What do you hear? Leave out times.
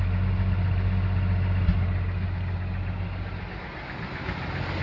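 Full-size Jeep engine idling with a misfire.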